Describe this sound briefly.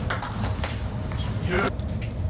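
Sharp clicks of a table tennis ball striking bats and table during rallies, over the murmur and calls of an arena crowd.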